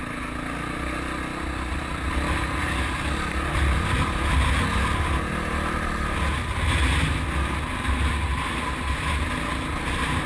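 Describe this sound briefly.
Dirt bike engine running at varying throttle while riding a rough dirt trail, with wind on the helmet-mounted camera's microphone.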